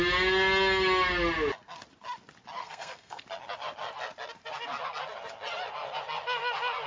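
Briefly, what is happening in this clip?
A cow gives one moo that rises and falls in pitch.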